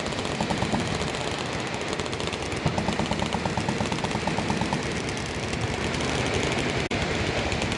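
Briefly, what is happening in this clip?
Massed machine-gun fire: many automatic weapons firing at once in a dense, unbroken roll of overlapping shots.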